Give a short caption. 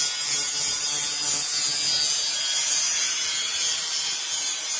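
Grinder working on steel.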